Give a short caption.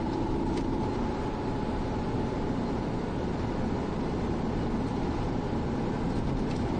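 Car driving at expressway speed: steady tyre and road noise with a faint constant hum.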